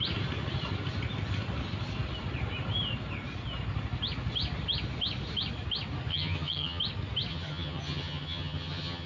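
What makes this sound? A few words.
bird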